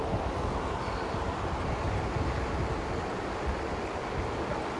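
Steady rushing, rumbling background noise with no distinct knocks.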